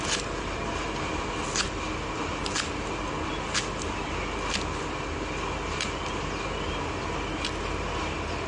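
Kitchen knife chopping green onion stalks on a wooden cutting board: about seven crisp chops, roughly one a second, over a steady background noise.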